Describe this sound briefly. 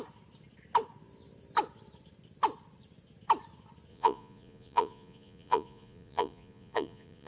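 Watercock calling.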